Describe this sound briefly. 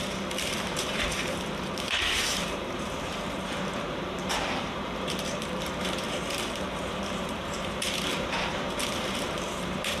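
Salt pinched from a plastic tub and sprinkled by hand over raw chicken halves on a wire rack in a sheet pan, giving sparse light ticks and clicks.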